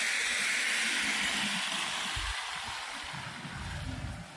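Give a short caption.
A vehicle passing on a slushy, snow-covered street.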